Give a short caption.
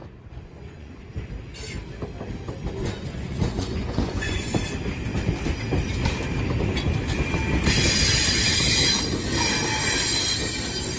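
Passenger coaches rolling past on steel wheels, with a low rumble and wheel clicks and a high, shifting squeal from the wheels on the curved track.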